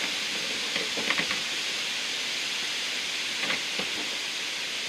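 Steady outdoor background hiss, with a few faint short clicks about a second in and again near four seconds.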